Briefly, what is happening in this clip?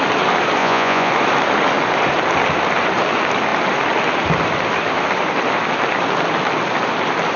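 Large audience applauding, a dense, steady clapping that starts at once and holds for the whole time.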